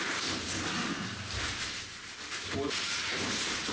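Heavy cloth swishing and rustling as a jacket is swung and worked as an improvised flexible weapon. It dies down about two seconds in, and a man's short spoken word follows.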